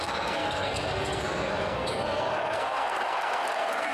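Basketball arena din during live play: a steady mass of crowd voices, with the ball bouncing on the hardwood court.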